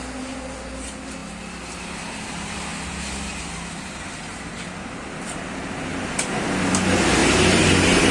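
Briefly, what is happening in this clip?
Road traffic going by.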